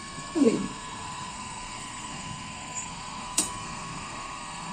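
Steady electrical buzz in a small room. About half a second in there is a short falling vocal sound, and later two light clicks of a steel spoon against a steel bowl.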